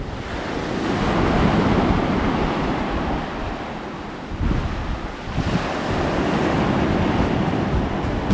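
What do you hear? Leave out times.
Small sea waves breaking and washing up a pebble beach.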